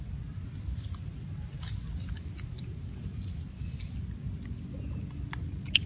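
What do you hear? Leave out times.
Baby macaque chewing food: small scattered crunching clicks over a steady low rumble.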